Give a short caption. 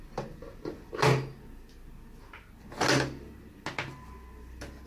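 Irregular plastic clicks, knocks and rattles of a Polaroid 500 instant camera and an SX-70 film pack being handled while loading the film.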